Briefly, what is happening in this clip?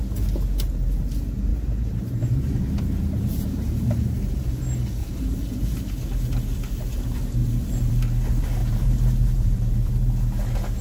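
Chevrolet Silverado pickup driving slowly down a dirt trail: a steady low engine and road rumble that swells and eases, with a few faint knocks from the truck working over the rough ground.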